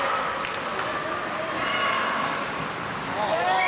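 Young ice hockey players' voices calling out across an indoor rink over a steady wash of arena noise, with a shout near the end.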